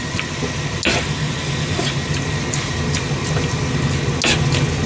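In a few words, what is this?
ladle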